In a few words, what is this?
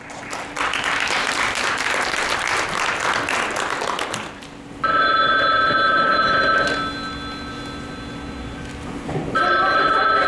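telephone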